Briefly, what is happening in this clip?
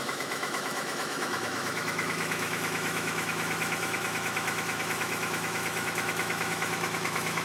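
Long 350 farm tractor's diesel engine running just after a cold start, with a knocking diesel clatter that a phone camera's microphone exaggerates.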